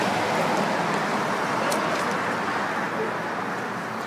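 Road traffic on a multi-lane street: a steady wash of tyre and engine noise from passing cars that slowly eases off toward the end.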